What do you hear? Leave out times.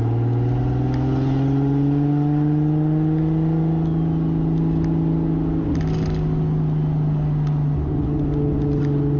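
Single-turbo 2JZ straight-six of a 1995 Toyota Soarer pulling steadily on the road.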